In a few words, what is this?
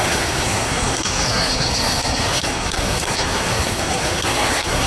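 birds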